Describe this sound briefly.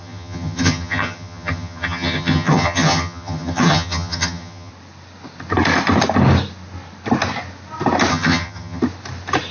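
Computer keyboard typing: irregular runs of keystrokes with short pauses between them.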